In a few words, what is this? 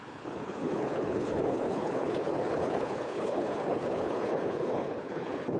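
wind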